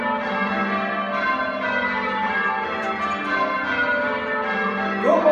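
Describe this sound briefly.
Cork Cathedral's ring of twelve church bells, old-fashioned sounding, with a 27-0-20 tenor in C, being rung in rounds. The bells strike one after another in the same descending order, row after row.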